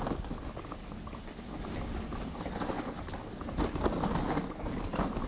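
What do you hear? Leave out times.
Mountain bike descending a rough trail: tyres rolling and crunching over dirt, rocks and roots, with the bike clattering over bumps in quick irregular knocks, and wind buffeting the microphone.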